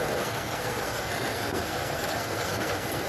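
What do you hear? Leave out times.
Steady rushing background noise with a few light clicks and knocks as a hurricane lantern is set down on a wooden bench.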